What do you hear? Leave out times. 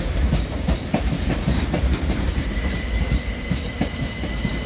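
Gatwick Express Class 387 Electrostar electric train rolling slowly through the pointwork. It makes a steady rumble, with wheels clattering over rail joints and crossings.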